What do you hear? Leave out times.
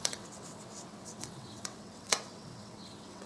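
A cat's claws scratching and snagging on a pile rug as it paws at a string: irregular sharp scratches and clicks.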